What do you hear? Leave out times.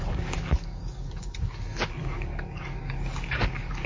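Low steady engine hum heard inside a car cabin.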